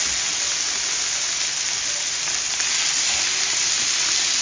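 Seasoned beef steaks sizzling steadily on a griddle turned up to full heat, a constant searing hiss as more steaks are laid down with tongs.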